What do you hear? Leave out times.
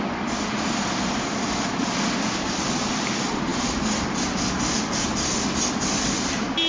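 Street traffic with vehicles running.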